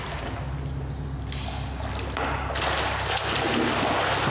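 A child swimming and kicking in a pool, splashing water; the splashing grows louder a little past halfway. A steady low hum runs underneath.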